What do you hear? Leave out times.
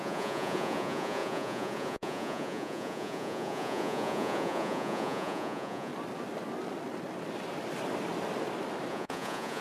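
Rough surf stirred up by an approaching typhoon, breaking and washing up a sandy beach: a steady rush of surf that swells louder with the bigger breakers.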